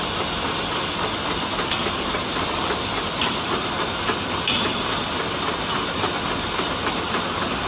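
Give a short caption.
Automatic 20L bottle filling and capping line running: a steady mechanical hum from conveyors and machinery.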